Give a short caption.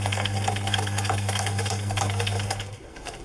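Electric sewing machine stitching a narrow seam through layered fabric.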